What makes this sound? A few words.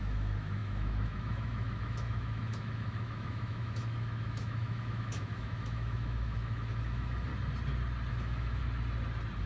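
truck engine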